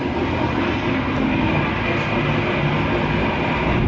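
A steady low mechanical rumble with a faint droning hum, even in level throughout.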